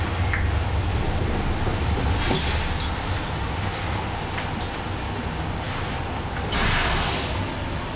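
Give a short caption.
Inside a trolleybus moving slowly in traffic: a steady low rumble and hum with small rattles and clinks.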